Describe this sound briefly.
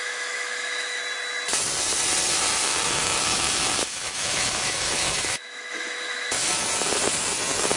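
AC TIG welder arc on aluminium.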